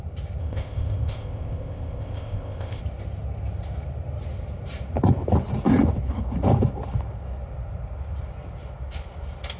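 Handling noise: scattered light knocks and scrapes over a low rumble, with a cluster of louder muffled bumps and rubbing about halfway through as a fleece sleeve brushes over the phone and box.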